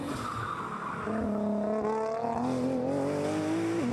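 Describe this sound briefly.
Nissan R35 GT-R's twin-turbo V6 revving hard through a corner, its tyres squealing as the car slides.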